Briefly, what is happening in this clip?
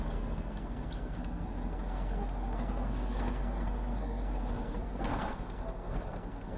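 Ride inside a MAZ city bus with a combustion engine under way.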